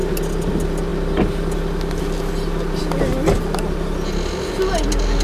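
Safari vehicle's engine idling steadily, heard from inside the cabin, with two sharp clicks a couple of seconds apart; the engine gets louder about four and a half seconds in.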